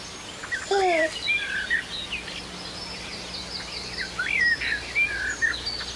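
Birds chirping and twittering throughout. About half a second in, a baby gives one short coo that falls in pitch.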